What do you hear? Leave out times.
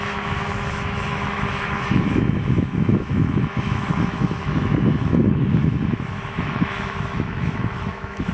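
Flex-wing ultralight aircraft's engine and propeller droning steadily as it flies overhead.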